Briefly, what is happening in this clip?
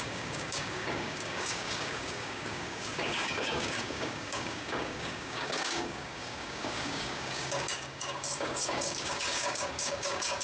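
Steel studs being threaded and tightened into a steel bench frame: metallic clicks, scrapes and handling knocks, with two runs of rapid, evenly spaced clicking as the studs are turned.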